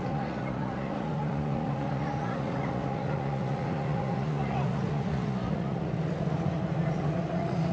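Outboard motors of 850cc-class race boats running flat out on the water, a steady engine note whose pitch holds almost level, with a slight shift about five and a half seconds in.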